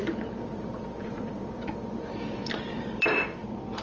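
Small glass jar being handled and set down: a light click near the start, then one sharp clack with a brief ring about three seconds in as the jar lands on the counter.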